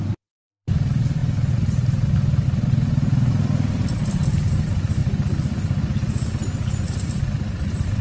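An engine idling steadily with a low hum. The sound cuts out completely for about half a second about half a second in, then resumes.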